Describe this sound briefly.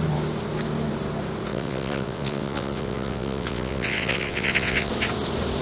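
Honey bees humming over an open hive box, a steady low drone.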